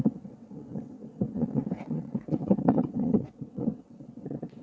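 Wind buffeting the microphone: an uneven low rumble with irregular gusts and thumps.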